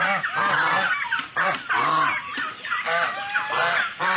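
A flock of domestic geese honking over and over, about two calls a second, several birds calling at once.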